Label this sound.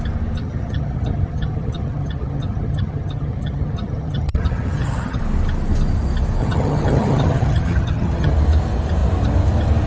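truck engine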